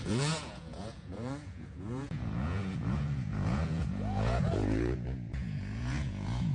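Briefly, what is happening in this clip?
Off-road dirt bike engines revving and accelerating on a muddy track, the pitch climbing and dropping again and again with the throttle and gear changes, with some clatter and scraping.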